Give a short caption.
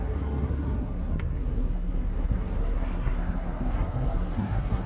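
Large coach buses driving past close by on the road, a heavy low engine and tyre rumble that is loudest as the first one goes by, with people's voices in the background.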